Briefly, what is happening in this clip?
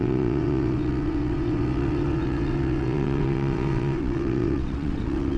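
Zontes Roadster R 125's single-cylinder 125 cc engine breathing through an aftermarket exhaust under acceleration, its note climbing steadily, with three short breaks at gear changes.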